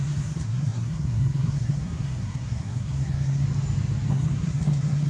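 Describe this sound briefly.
A steady low mechanical hum, like a running engine.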